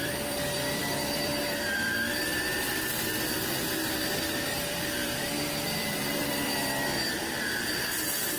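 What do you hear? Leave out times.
Hoover ONEPWR Evolve Pet cordless upright vacuum switched on.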